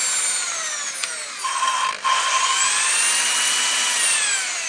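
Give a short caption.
Electric drill spinning an engine valve against its seat in short runs, each one speeding up and slowing down.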